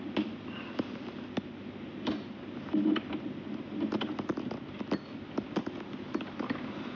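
Game stones clicking on a board: sharp, irregular clicks as pieces are placed and handled.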